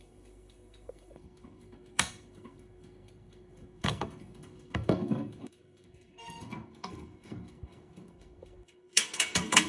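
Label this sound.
toaster oven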